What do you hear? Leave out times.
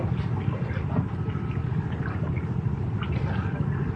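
Sea waves washing on the shore: a steady low rumble with small scattered splashes and clicks.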